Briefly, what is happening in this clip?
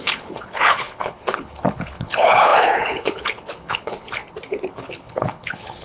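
Close-miked chewing of a mouthful of spring-greens bibimbap: a rapid, uneven run of wet mouth clicks and crunches.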